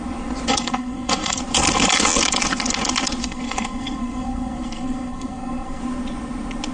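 Flaky pastry crunching and crackling as it is bitten and chewed: a cluster of crisp crackles from about one to three seconds in, loudest near the middle, then fainter chewing clicks.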